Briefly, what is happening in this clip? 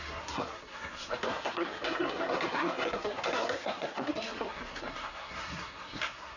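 Dogs panting, with scattered clicks throughout.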